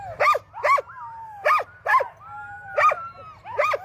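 Harnessed sled dogs barking and whining, about six sharp barks with whines between them: the eager pre-start racket of a sled dog team waiting at the start line.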